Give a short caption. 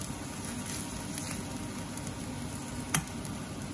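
Sliced onions and tomato paste sizzling as they simmer in a steel wok.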